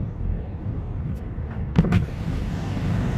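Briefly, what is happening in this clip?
Road and traffic noise around a car in slow highway traffic, getting gradually louder.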